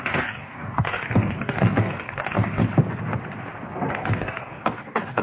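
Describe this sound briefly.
Automatic gunfire from Kalashnikov-type assault rifles: rapid bursts of shots running into one another, with scattered louder single cracks standing out.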